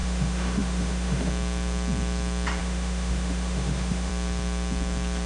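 Steady electrical mains hum in the sound system, with a few faint, scattered sounds in the room.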